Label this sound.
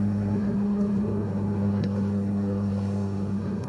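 hum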